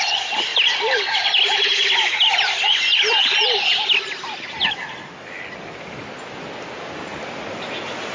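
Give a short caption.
Wild ambience: a steady, high insect trill like a cricket's.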